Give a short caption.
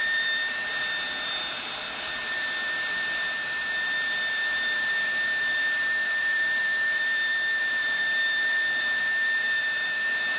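General Electric F110-GE-100 turbofan jet engine running on a test stand: a steady rushing roar with a high whine that holds its pitch.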